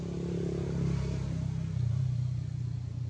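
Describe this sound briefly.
A motor vehicle's engine passing by.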